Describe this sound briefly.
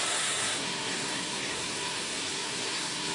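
Diesel engine of a Wood-Mizer portable sawmill running steadily.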